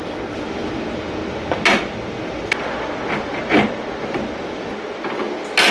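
Handling noise of electrical wires and a flexible plastic conduit fitting being worked into an inverter's metal wiring compartment: steady rubbing and rustling, with four sharp knocks, the loudest about two seconds in and near the end.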